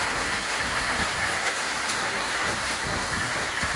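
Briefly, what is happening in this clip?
Hailstorm with heavy rain: hailstones and rain pelting a wooden deck, railings and garden plants, a steady dense hiss with scattered sharper hits.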